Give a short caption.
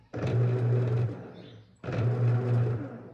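Top-load washing machine agitating.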